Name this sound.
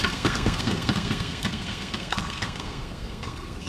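crowd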